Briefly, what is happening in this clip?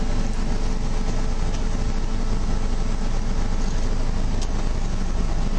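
Loud, steady rumbling noise, heaviest in the low end.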